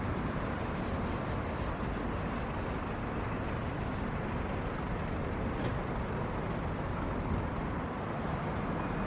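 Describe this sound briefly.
Steady open-air street noise with a low traffic hum from the nearby road.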